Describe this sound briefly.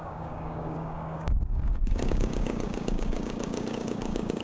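Large radio-controlled aerobatic plane's motor and propeller running at low power.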